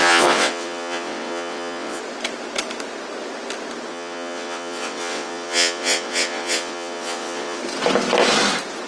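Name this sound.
paper bag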